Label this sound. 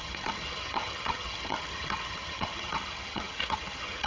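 taps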